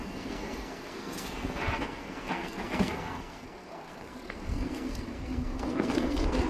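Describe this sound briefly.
Mountain bike rolling fast down a dirt singletrack: tyres running over the hardpack with scattered clatters and rattles as it hits bumps and roots, over a low rumble of wind on the camera microphone.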